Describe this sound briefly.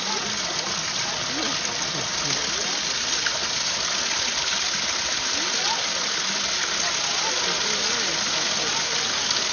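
Steady rushing hiss of water flowing through a canal lock's sluices.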